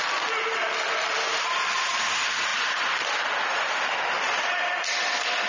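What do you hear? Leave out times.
Ice hockey practice in an echoing rink: skates scraping on the ice, with sticks and a puck clacking and players' voices in the background.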